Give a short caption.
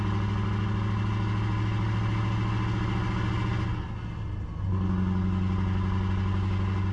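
Scania S770's 16-litre V8 diesel pulling steadily under load through its two upright straight exhaust stacks, a deep, even note.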